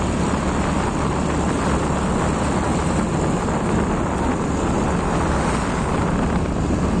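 Steady noise of a moving vehicle at road speed: engine, tyres and rushing wind, even and unbroken.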